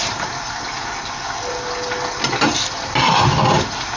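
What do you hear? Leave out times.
Kitchen knife work on a wooden cutting board.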